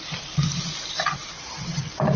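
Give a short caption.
Wooden spatula stirring and scraping sliced onions and tomato around a non-stick frying pan, over a steady sizzle of frying in oil. There are scattered strokes.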